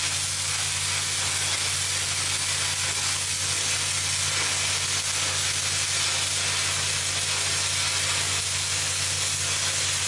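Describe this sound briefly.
Stick-welding arc with a 5/32 cellulose electrode (6010/8010 type) on a 4-inch pipe, burning with a steady crackling sizzle as a downhill pass is run.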